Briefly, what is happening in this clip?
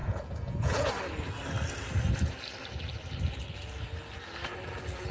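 Brushless electric motor of a Volantex Vector SR48 RC speedboat whining as the boat runs across the water.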